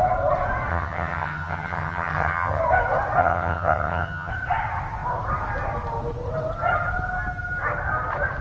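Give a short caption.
A flock of geese taking off and flying overhead, honking.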